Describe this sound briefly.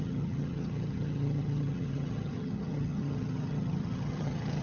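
Toro SnowMaster 824 QXE snowblower's single-cylinder engine running steadily while the machine stands still.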